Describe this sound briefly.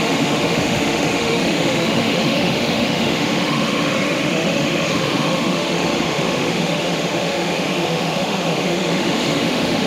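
A steady, even rushing hiss that holds at one level throughout, with no breaks.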